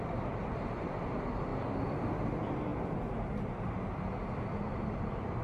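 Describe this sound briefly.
Steady rumble of stopped and slow-moving expressway traffic.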